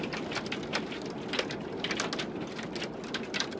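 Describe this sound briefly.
Hail and heavy rain beating down, a steady rush studded with dense, irregular sharp clicks of hailstones striking the window glass and building.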